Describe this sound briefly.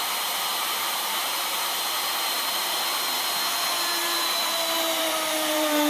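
Router motor in a table-mounted pin router running steadily while its bit cuts wood, following a template against the guide pin.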